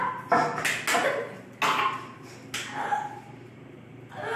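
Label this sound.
cough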